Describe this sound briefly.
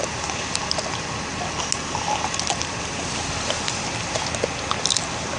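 A dog crunching food it has picked up off gravel: irregular short, sharp crunches and clicks.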